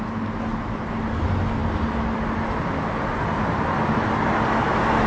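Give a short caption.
A car passing along the street.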